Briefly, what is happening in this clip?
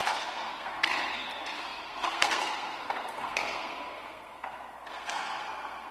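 A racquetball bouncing on the wooden floor and off the walls of an enclosed court.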